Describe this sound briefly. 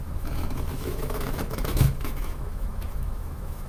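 Rustling and scraping of burlap and fabric ribbon being pulled and looped onto a wooden-dowel bow maker, over a low steady hum.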